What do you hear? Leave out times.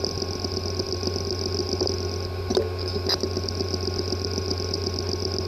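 Hard drive with a physically damaged disk assembly running: a steady buzz with a rapid pulse, broken by scattered sharp clicks.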